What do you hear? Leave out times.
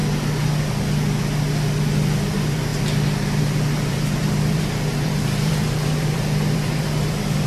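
Room tone of a large hall: a steady low hum, with a few faint clicks.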